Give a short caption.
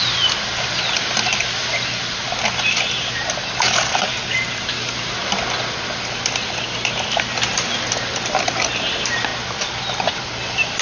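Irregular sharp snaps and crackles of twigs and bark as an African elephant browses on a tree, breaking and chewing branches, over a faint steady background hiss.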